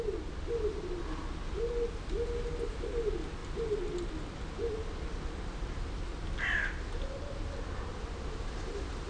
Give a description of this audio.
It's 5am. Bees are in the nasturtiums just to the left of the open door, a muntjac calls on the hillside: he is a third of a mile away and 500ft higher, crows and pigeons make up the dawn chorus for this time of the year. MixPre 6 II with 2 x Sennheiser MKH 8020s.